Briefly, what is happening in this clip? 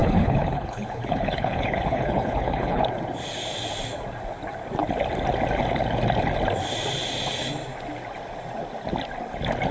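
Scuba diver breathing through a regulator underwater.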